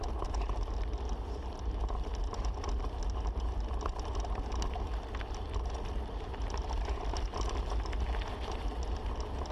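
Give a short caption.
Steady wind rumble over a bike-mounted camera's microphone, mixed with tyre noise and light rattling of a bicycle riding a rough, grassy dirt track.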